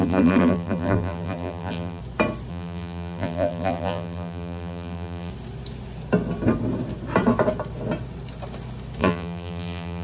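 Banana fritters sizzling in shallow hot oil in a frying pan, with a slotted metal spatula scraping and clicking against the pan in several short bouts as the fritters are turned and pressed.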